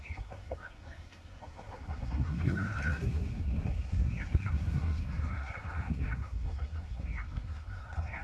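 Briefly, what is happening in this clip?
Chickens clucking in a string of short, repeated calls.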